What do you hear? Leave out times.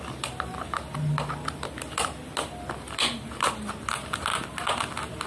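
Plastic toy knife scraping and sawing in the seam of a plastic toy watermelon.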